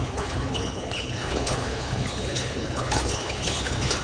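Badminton play in a hall: scattered sharp racket-on-shuttlecock hits and short shoe squeaks on the court floor, over a steady low hum and faint distant voices.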